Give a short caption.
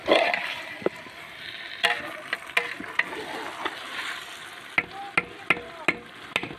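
Metal ladle stirring chicken pieces with onions, tomatoes and herbs in a large aluminium cooking pot.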